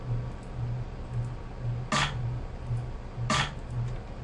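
Sampled drum-machine clap from an FL Studio step-sequencer pattern playing at a slow hip-hop tempo: two sharp hits, about two seconds in and again a second and a half later. Each hit has a short trailing tail, the 'little end part' that is later faded out to tighten the clap.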